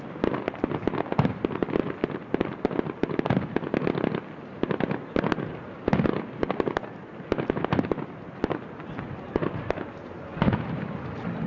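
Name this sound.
fireworks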